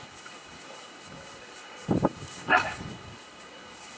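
A dog barks twice, about half a second apart, starting about two seconds in; the second bark is the louder.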